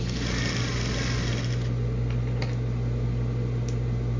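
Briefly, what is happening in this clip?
Sewing machine with a steady motor hum as a patchwork rug is fed and turned under the presser foot.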